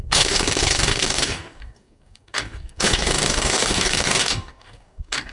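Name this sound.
impact wrench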